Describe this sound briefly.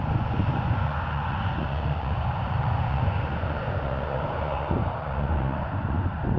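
Airbus A321-231 jet airliner's twin IAE V2500 turbofan engines running steadily as it taxis and turns on the runway. It is a continuous jet rush over a low rumble.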